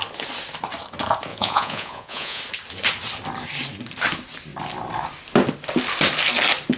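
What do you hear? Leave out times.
French bulldog tearing and crinkling the wrapping paper of a present with its teeth and paws: an irregular run of paper crackles and rips, with sounds from the dog itself now and then.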